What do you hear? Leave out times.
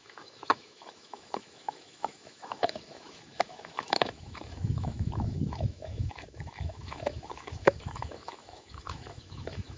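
A dog gnawing on a bone: irregular crunches and cracks of teeth on bone, a few of them sharp and loud.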